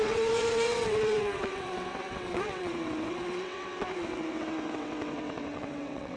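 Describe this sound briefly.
Kawasaki ZXR400 race bike's inline-four through a Pipewerx exhaust can, howling at high revs on track. The pitch climbs and drops sharply at each of about five upshifts.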